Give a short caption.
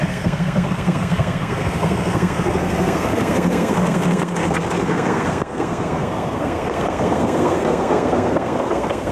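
Narrow-gauge steam locomotive running toward the microphone under steam.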